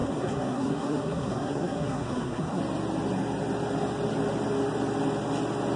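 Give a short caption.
A steady machine hum, even in level throughout, with a faint low drone in it.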